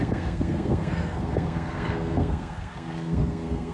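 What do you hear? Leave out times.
Propeller aircraft passing overhead.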